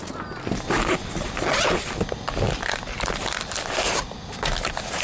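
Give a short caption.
Hands opening the front pockets of a fabric Helinox Tactical Field Office Cube storage organiser: rustling and scraping of nylon fabric with an irregular run of short crackles and clicks.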